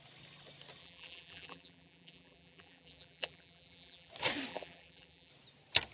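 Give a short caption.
A fishing rod being cast: a light click.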